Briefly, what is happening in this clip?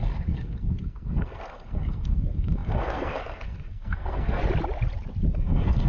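Wind buffeting the microphone in a steady low rumble.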